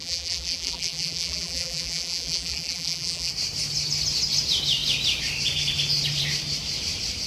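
Crickets chirping steadily in an even pulsing rhythm. About three and a half seconds in, a bird sings a few short runs of falling notes over it.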